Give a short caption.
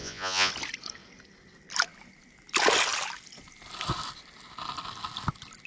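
A hooked pickerel thrashing at the water's surface while being grabbed by hand: a run of short, uneven water splashes.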